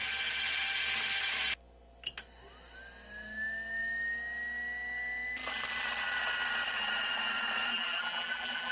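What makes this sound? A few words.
coffee grinder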